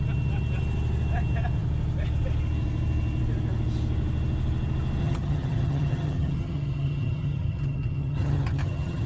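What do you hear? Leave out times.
Caterpillar diesel of a 1983 Peterbilt 362 cabover running under load while driving, heard from inside the cab.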